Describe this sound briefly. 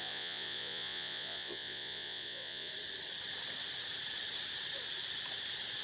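Steady high-pitched insect chorus with a slow pulsing rise and fall.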